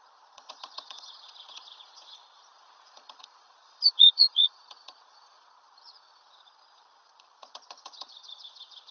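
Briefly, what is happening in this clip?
Great tits at a feeder: scattered high chirping calls and many small sharp taps and clicks of birds pecking and hopping on the feeder.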